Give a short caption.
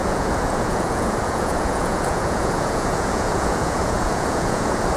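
Steady, even background noise with no distinct event standing out.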